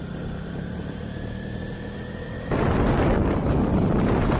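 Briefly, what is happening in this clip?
A vehicle engine running steadily.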